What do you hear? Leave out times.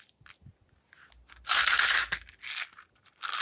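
Hands handling small plastic toy cases: scattered light clicks and taps as the cases are worked open, and several short, noisy bursts as contents such as plastic beads are tipped out onto the slime tray.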